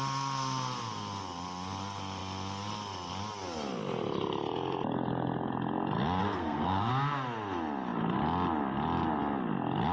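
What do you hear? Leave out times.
Chainsaw cutting through a felled tree trunk, its engine held at a steady high pitch under load.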